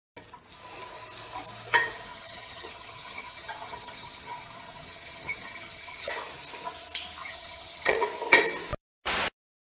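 An old cross-handle sink tap being forced with a wrench: scattered metal clanks and scrapes over a steady hiss, the loudest cluster coming near the end. A short burst of noise follows just before the end.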